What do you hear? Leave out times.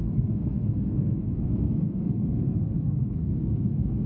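Steady low rumble of jet engines and rushing airflow heard inside an airliner cabin, on the descent to landing with the flaps extended.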